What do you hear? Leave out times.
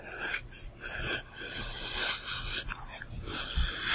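Knife blade shaving thin layers off a glued foam-plastic fuselage block: a run of faint, uneven scraping strokes as the foam is carved to shape.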